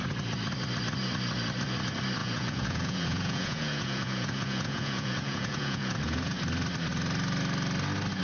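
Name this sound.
snowmobile engine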